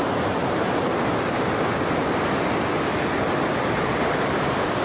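Sea surf breaking and washing over rocks: a steady rushing noise that drops out for an instant near the end.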